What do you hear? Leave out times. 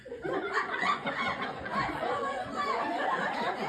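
Small audience laughing.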